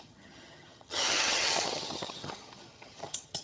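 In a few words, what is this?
breath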